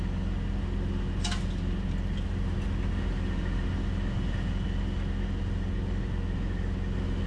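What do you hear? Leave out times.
Heavy wrecker truck's diesel engine running steadily at a constant speed.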